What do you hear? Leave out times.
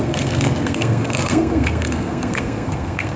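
People chewing and biting into chocolate snacks while plastic snack wrappers crinkle, heard as scattered sharp clicks, crunches and rustles.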